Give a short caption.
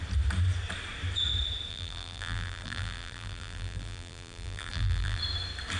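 Table tennis ball clicking off bats, table and floor in irregular sharp taps, over low thuds of players' footsteps on a wooden floor.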